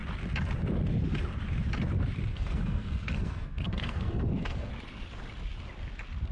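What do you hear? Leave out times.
Wind buffeting the microphone, a deep rumbling rush, along with the swish and scrape of skis gliding and poles planting in packed snow.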